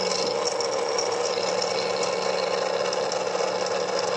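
A 12-volt DC charger cooling fan running on 12 V with a loud, steady mechanical buzz and rattle. It is a fault noise, which the repairer puts down to a loose stator coil inside the fan.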